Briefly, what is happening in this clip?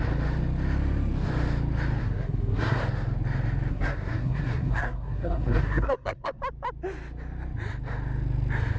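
BMW G310GS single-cylinder engine running at low speed up a rough, rocky dirt track, with small knocks from the bike jolting over stones.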